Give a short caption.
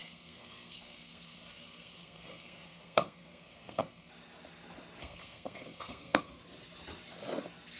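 Fingers poking, squeezing and stretching glittery slime with plastic beads mixed in.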